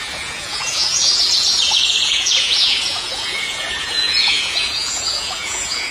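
Birds chirping in quick trills, loudest from about a half to two and a half seconds in with a shorter burst of calls a little later, over a steady background hiss.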